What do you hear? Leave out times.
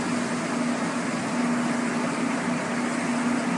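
Spray booth extraction fan running steadily with a constant hum.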